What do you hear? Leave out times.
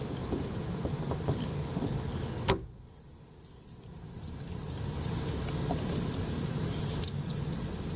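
A bulldog gnawing on a coconut.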